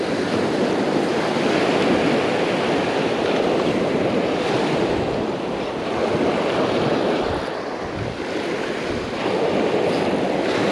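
Ocean surf breaking and washing up on a beach, swelling and easing as the waves come in, with wind buffeting the microphone.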